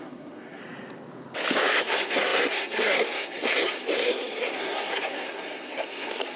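Dry leaf litter and twigs crackling and scraping as a gloved hand works the round lid of a burrow access hatch. The rustles come in a run of short bursts starting about one and a half seconds in, then fade.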